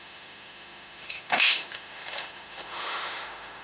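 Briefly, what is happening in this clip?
Flip-top Zippo-style metal lighter being worked to light a cigarette.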